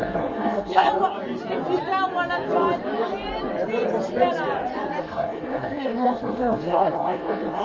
but how to get rid of a drunken crowd?
Region Hovedstaden, Danmark